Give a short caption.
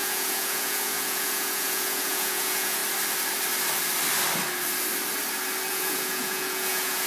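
Carpet steam-cleaning (hot-water extraction) wand sucking water and air out of the carpet: a steady suction hiss with a constant hum underneath.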